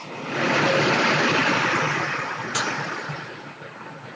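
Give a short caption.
A rush of noise with no pitch, heard over a video-call microphone.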